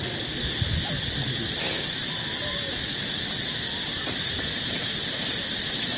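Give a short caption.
Steady, high-pitched drone of an insect chorus, unbroken throughout, with a few faint short chirps and clicks here and there.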